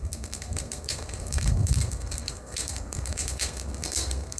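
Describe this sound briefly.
Irregular crunches and snaps of dry leaves, twigs and soil being worked by hand, over a low rumble.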